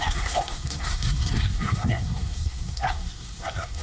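Dogs barking repeatedly, many short barks following one another closely, over a steady low rumble.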